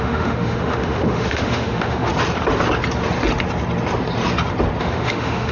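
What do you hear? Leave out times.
Small cardboard advent-calendar box handled by hand: scattered light taps, scrapes and clicks of cardboard as a little drawer box is pulled out and its lid lifted, over a steady low hum.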